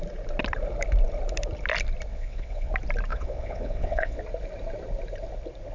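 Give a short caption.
Muffled underwater pool sound: a scuba diver's exhaled bubbles gurgling in a steady wash that swells and fades.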